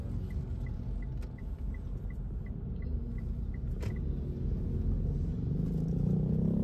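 Mitsubishi Pajero Sport heard from inside the cabin, with engine and road rumble as it moves slowly, and the turn signal ticking about three times a second through the first half. Near the end the engine picks up revs and grows louder as the car pulls away.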